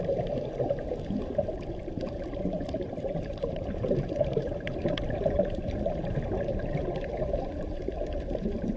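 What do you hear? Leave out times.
Underwater sound picked up by a GoPro inside its waterproof housing: a steady, muffled rush of water with gurgling.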